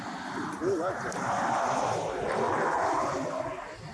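A vehicle passing by: a rushing noise that swells to a peak midway and fades away near the end.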